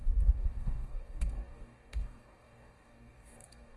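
Light clicks and low bumps of a stylus working on a pen tablet as an answer is written out, the two sharpest clicks coming near the middle, about a second and a half and two seconds in.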